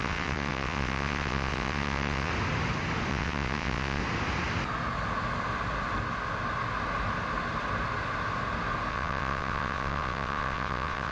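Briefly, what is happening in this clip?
Steady rushing of wind and flowing creek water.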